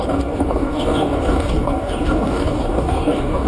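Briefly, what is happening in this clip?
A bicycle rolling along a paved path: a steady rumble of tyres and rattle of the bike, with many small clicks and knocks throughout.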